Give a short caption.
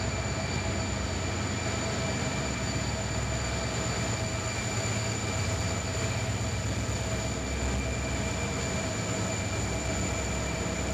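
Two EMD 16-645E3 V16 two-stroke diesel-electric locomotives, an XR class and a BL class, pulling away under power.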